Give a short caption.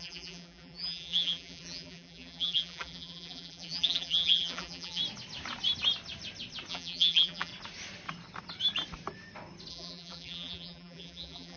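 Domestic canaries chirping in a cage: short, high chirp calls repeated again and again.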